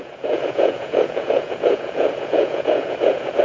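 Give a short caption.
Fetal heartbeat at about nine and a half weeks, picked up by a Sonoline B handheld fetal Doppler and played through its speaker.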